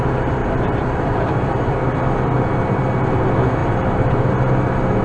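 Kubota M7060 tractor's four-cylinder diesel engine running steadily under way, a constant drone heard from inside the cab.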